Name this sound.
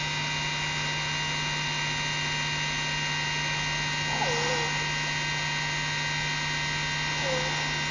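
mains hum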